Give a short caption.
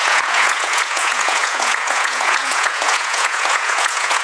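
Audience applauding, starting suddenly and keeping an even pace.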